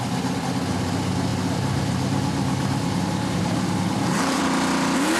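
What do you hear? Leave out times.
Two big-rim 1970s Chevrolet donk cars idle at the starting line.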